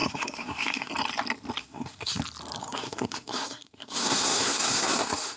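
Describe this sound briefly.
Close-miked slurping and chewing of spicy Jin Ramen instant noodles: wet, sticky mouth sounds with many short sharp smacks.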